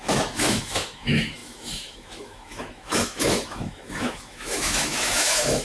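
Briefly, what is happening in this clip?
A box cutter slitting packing tape along a cardboard carton, in repeated scraping, hissing swishes, with knocks and rustles of cardboard being handled.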